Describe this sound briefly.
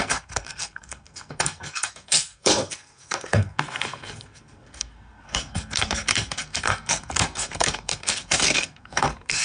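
Scissors snipping through stiff clear plastic blister packaging, with the plastic shells clicking and crackling as they are handled: a rapid, irregular run of sharp snaps and clicks.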